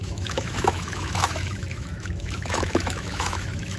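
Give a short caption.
A sand-cement cylinder being crumbled by hand over a tub of water. There is a frequent gritty crunching and crackling, and sand trickles and patters into the water with small splashes, over a steady low rumble.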